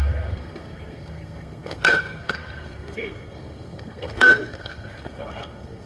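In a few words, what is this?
baseball bat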